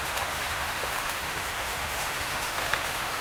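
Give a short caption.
Steady rain falling through leafy woodland: an even patter of drops on the leaves, with many single drops ticking sharply now and then.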